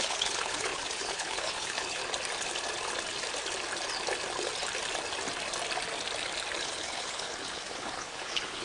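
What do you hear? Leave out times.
Pool water lapping and trickling faintly against the tiled edge as the surface sloshes, set in motion by the seismic waves of a distant earthquake.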